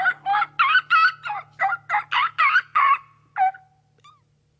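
A young woman's voice imitating a monkey: a quick run of about ten short, high calls that bend up and down in pitch.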